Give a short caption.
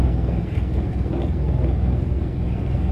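Motorboat engine running steadily with a low hum, with wind on the microphone.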